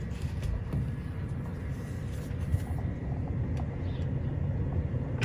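Steady low outdoor background rumble with a few faint, short clicks.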